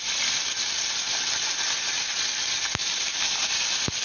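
Curry leaves sizzling in hot sesame oil in a kadai during tempering: a steady frying hiss, with two sharp pops about three and four seconds in.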